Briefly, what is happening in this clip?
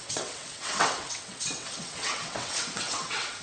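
Bed bug detection dog sniffing along exercise equipment: a run of short, irregular sniffs.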